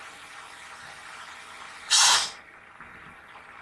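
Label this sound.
breath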